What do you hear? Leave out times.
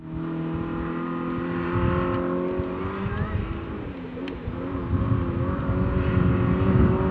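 Small four-cylinder classic cars driving past one after another, each engine rising in pitch as it accelerates and dropping back at the gear changes. The sound cuts abruptly from one car to the next a few times.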